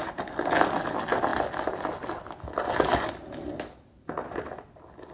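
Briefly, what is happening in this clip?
Boar-bristle shaving brush churning soap lather in a bowl: a wet, crackling swish as the lather is built up with added water.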